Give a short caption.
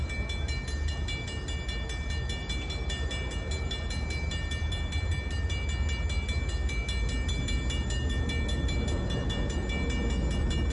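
Railroad grade-crossing warning bell ringing steadily while the crossing signals malfunction.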